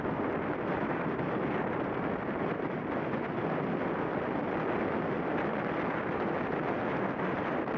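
Steady rushing wind noise over the microphone of a camera mounted on a track bike riding fast in a paceline on an indoor velodrome.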